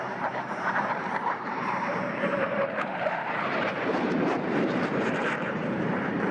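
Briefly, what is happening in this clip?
Jet engine noise from Blue Angels F/A-18 Hornets flying past.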